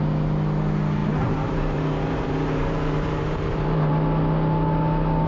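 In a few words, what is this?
car engine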